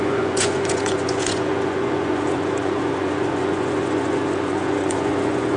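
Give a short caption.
Light metallic clicks and taps, scattered and in small clusters, from a small mesh sieve being tapped to dust icing sugar over a tart. A steady appliance hum runs underneath.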